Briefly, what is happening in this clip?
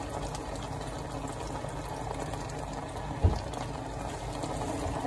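Egg-battered tortilla halves frying in very hot oil in a pan: a steady sizzle with fine crackles.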